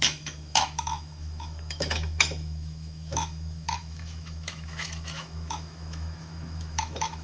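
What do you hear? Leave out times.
Metal scooter transmission parts and hand tools clinking and knocking irregularly as a Honda Vario 125's CVT variator is put back together by hand, over a steady low hum.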